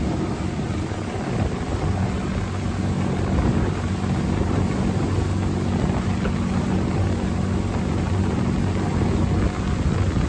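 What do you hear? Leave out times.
Boat's Isuzu 100 hp diesel engine running steadily under way at speed, a low, even engine drone over the rushing wake and wind on the microphone.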